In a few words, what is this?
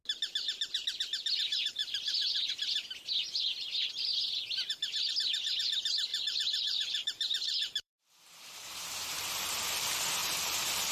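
bird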